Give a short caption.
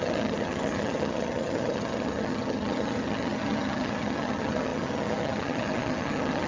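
A used 2020 Volvo D13M inline-six turbodiesel, with 500,000 miles on it, running steadily on a test stand. The seller rates it as running excellent.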